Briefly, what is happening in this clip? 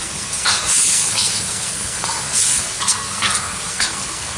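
Snake meat and bamboo shoots sizzling steadily in a metal wok.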